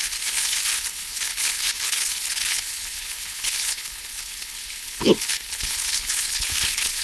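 Steady crackling static hiss, like an old record's surface noise, with one short squeak about five seconds in and a few faint low knocks after it.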